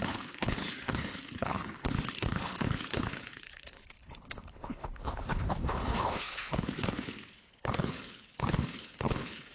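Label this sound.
pistol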